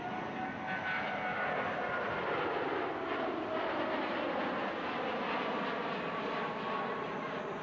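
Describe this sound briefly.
Boeing 777-9 flying overhead in a steep banked turn, its two GE9X turbofan engines giving a broad jet rush with a fan whine.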